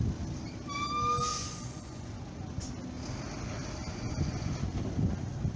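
Lorry's diesel engine running with a steady low rumble as the loaded flatbed truck manoeuvres on the quay. About half a second in, a short, loud, high tone sounds for under a second.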